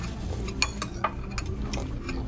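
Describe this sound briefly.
Eating at a table: chopsticks and spoons clicking and tapping against bowls and dishes many times, with pho noodles being slurped, over a steady low hum of room noise.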